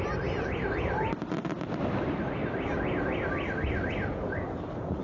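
A car alarm siren warbling rapidly up and down over the firework noise, with a quick cluster of sharp firework bangs about a second in.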